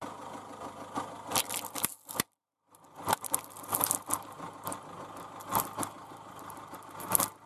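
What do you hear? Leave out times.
A few separate sharp pops and cracks as a car tyre bursts small plastic liquid-creamer cups.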